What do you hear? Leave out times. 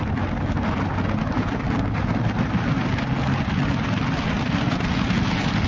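Toyota Celica GT-Four ST165's turbocharged four-cylinder engine running hard at circuit speed, heard through heavy wind rush on an outside-mounted microphone.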